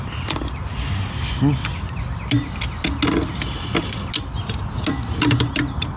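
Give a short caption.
Hand tools clicking and scraping against the metal shaft and seal parts of a pump motor, a scatter of sharp clicks and clinks as pliers and a metal bit work the rotary seal's retainer clips loose.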